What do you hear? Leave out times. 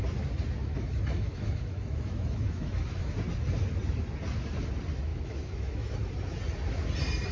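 Freight train of boxcars rolling past at close range: a steady low rumble of steel wheels on rail, with scattered clicks as the wheels cross rail joints.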